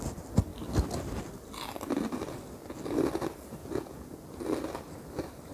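A person chewing crunchy kerupuk seblak crackers: a run of crunches, one every second or less.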